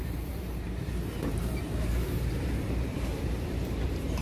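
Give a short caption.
Ship's diesel engine running steadily with a low rumble, readied for departure.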